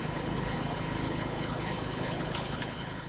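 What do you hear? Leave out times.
Riding lawn tractor's engine running steadily as it tows a lawn sweeper, with the rush of the sweeper's rotating brushes flinging leaves into the hopper.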